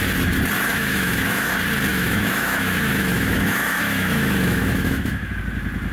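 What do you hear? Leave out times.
Triumph Thunderbird Storm's big parallel-twin engine running at idle through a freshly fitted Black Widow de-cat exhaust, which is being checked for leaks.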